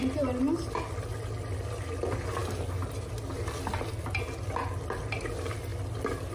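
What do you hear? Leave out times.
Wooden spatula stirring and scraping mutton gravy as it is sautéed in an open aluminium pressure cooker, knocking irregularly against the pot's sides and bottom over a low sizzle of frying.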